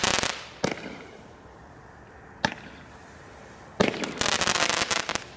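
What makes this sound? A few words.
firework rocket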